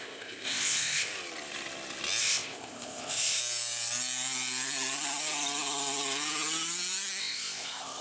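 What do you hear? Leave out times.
Small two-stroke engine of a 1/5-scale MCD radio-controlled off-road buggy, revved up and down over and over as it drives over rough dirt. Its pitch rises and falls with the throttle, with short dips whenever the throttle is let off.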